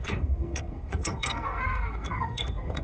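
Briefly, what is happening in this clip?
Open-ended steel spanner clinking against chrome angle-valve fittings while the braided hose nuts are tightened: irregular sharp metal clicks, a few of them ringing briefly.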